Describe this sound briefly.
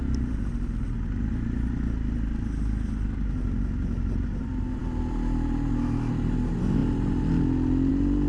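Motorcycle engine heard from the rider's seat while riding. Its pitch climbs and drops with the throttle.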